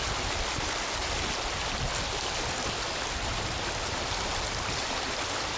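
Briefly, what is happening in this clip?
A fast mountain river rushing steadily, a continuous roar of water with a strong low rumble.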